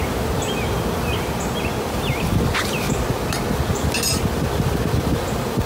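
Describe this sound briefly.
Honey bees buzzing in the air around an open hive, a steady hum.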